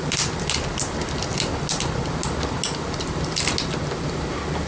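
Raw live shrimp being peeled by hand: faint, sharp crackles and clicks of the shell, about ten of them at irregular intervals.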